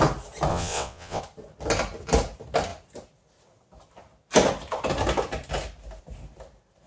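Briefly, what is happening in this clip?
Old rubber door weatherstrip seal, smeared with silicone, being pulled off the metal door-opening flange of an '86 Ford Mustang: irregular crackling, scraping and rubbery tearing in uneven spurts.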